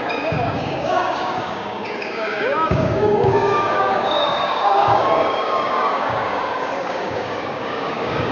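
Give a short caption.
Volleyball rally in a gym: the ball is struck several times with sharp smacks, and there are short squeaks, over steady chatter and shouting from spectators.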